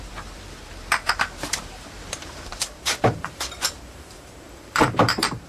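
Glass spice jars with metal lids clinking and knocking against each other and a wooden shelf as they are picked up and set down. The sounds come in three quick runs of clicks, the last and heaviest about five seconds in.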